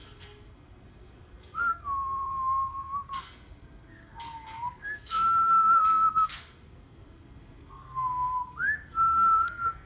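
Person whistling about five sustained notes around one pitch, some with short upward or downward slides, starting about one and a half seconds in, with a few short clicks between the notes.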